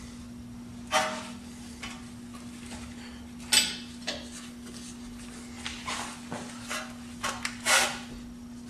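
Hand tools working on a car's rear brake caliper: a wrench and grips clinking and clanking against the caliper slide bolt and bracket as the bolts are loosened. There are irregular sharp metallic clinks, with louder knocks about one and three and a half seconds in, over a steady low hum.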